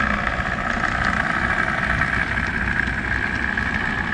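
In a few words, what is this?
model locomotive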